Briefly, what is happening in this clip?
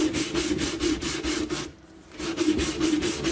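Abrasive scrubbing of a rusted steel helmet shell by hand.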